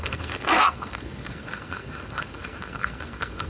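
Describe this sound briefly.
Glossy slime being worked by hand: scattered sticky clicks and crackles.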